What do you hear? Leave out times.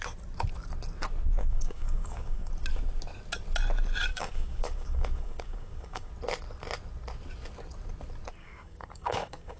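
Close-miked eating sounds: wet chewing and crunching of a creamy dessert, with many small irregular mouth clicks and crackles.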